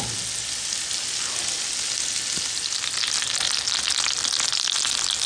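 A stick of butter melting and sizzling in a frying pan over a low gas flame. The sizzle is a soft steady hiss at first, then about halfway through it turns into louder, busier crackling and popping as the butter foams.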